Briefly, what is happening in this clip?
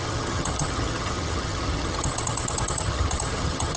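Computer mouse clicking in quick clusters of several clicks each, as dice rolls and bets are clicked in an online craps game. A faint steady hum lies underneath.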